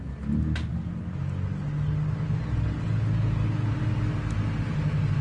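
A click about half a second in, then a steady low motor hum that slowly grows louder.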